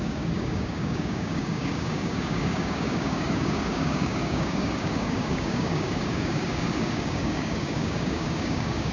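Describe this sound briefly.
Waterfall rushing: a steady, even noise of falling water that does not change.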